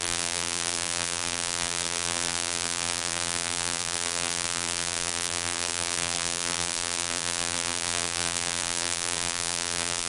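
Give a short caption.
A few clicks and knocks.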